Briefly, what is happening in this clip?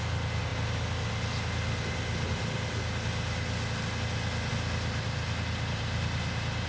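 An engine running steadily with a low hum and faint steady whining tones.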